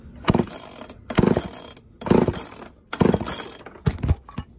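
Recoil starter of a ported Homelite Super XL-130 chainsaw pulled five times, about once a second, turning the engine over for a compression test. The gauge reads just shy of 200, higher than expected.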